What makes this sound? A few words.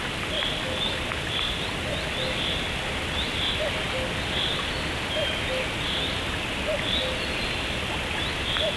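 bird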